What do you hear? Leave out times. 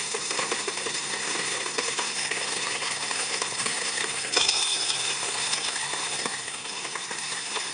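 Electric coin counting machine running a load of quarters: a steady, rapid clatter of coins being fed through and dropping into the cup below.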